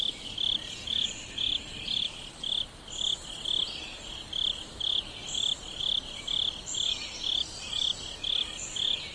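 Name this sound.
cricket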